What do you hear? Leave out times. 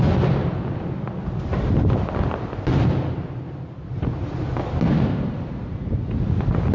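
Aerial fireworks shells bursting.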